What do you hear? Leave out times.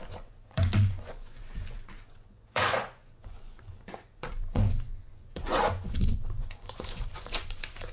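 Plastic wrapping being torn and crinkled off a sealed box of football trading cards, in irregular bursts, with low knocks as the cardboard box is handled.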